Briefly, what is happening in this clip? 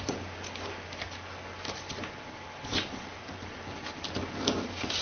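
Duo-colour kami origami paper being folded and creased by hand.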